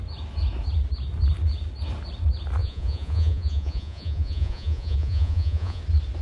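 Wind buffeting the microphone as a low, uneven rumble, over a steady series of rapid high chirps, about four to five a second, from a small bird or insect in the trees.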